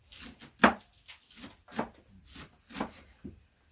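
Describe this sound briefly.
Knife chopping pancar greens on a board.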